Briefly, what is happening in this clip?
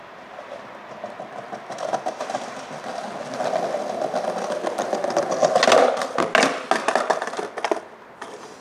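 Skateboard wheels rolling on smooth concrete, growing louder as the skater picks up speed.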